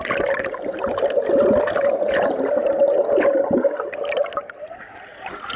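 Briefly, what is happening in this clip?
Sea water sloshing and gurgling around a camera as it dips under and breaks the surface.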